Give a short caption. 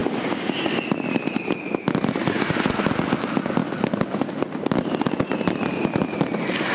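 Pirotecnia Vulcano aerial fireworks display firing without pause: dense crackling and rapid bangs.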